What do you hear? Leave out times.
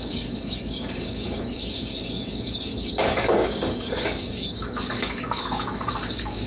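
Kitchen clatter out of sight.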